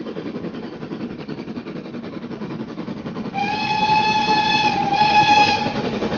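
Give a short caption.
A steam train approaching and passing close by.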